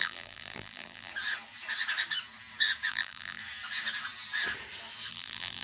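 A bird chirping in short, irregular high calls, several a second.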